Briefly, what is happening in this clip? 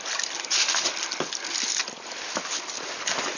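Footsteps scrambling over rocks and loose stones: irregular crunches and knocks.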